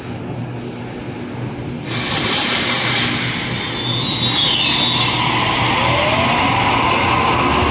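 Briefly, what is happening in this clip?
Sydney Trains Waratah double-deck electric train running through the station.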